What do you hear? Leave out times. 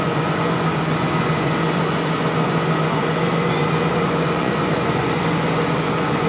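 Atlas Copco asphalt paver's diesel engine running steadily as the machine lays asphalt, a continuous machinery drone.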